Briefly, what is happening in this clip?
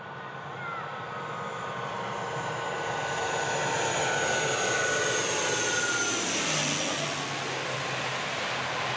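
ATR turboprop airliner landing close by.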